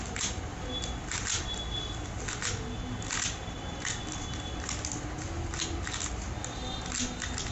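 A plastic 2x2 speed cube being turned by hand: faint, irregular clicks and clacks as its layers are twisted in quick succession.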